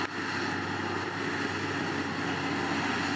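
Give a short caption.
Heavy diesel engine of earthmoving machinery running steadily.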